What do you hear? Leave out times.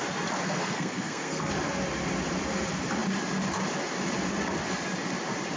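Kobelco excavator's diesel engine and hydraulics running steadily close by, with a steady low hum, as the boom lifts and swings a loaded bucket.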